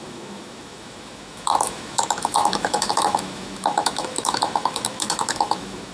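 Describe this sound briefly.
Computer keyboard typing in about five short bursts of rapid key clicks, with quiet pauses between them.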